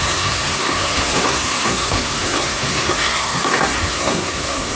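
Diced chicken sizzling in hot oil over high heat, stirred with a wooden spatula that scrapes and knocks against the pan, with a few sharper knocks between about three and four seconds in.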